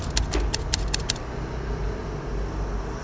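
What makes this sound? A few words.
clicks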